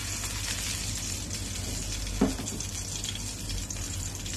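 Ghee sizzling in a hot pan as it melts: a soft, steady crackle. A brief knock sounds about halfway through.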